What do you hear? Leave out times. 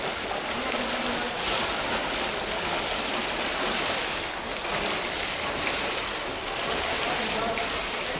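Water splashing and churning from a swimmer doing front crawl, the arm strokes and kicks making a steady wash of splashing noise.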